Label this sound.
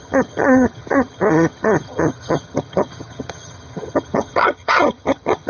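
puppy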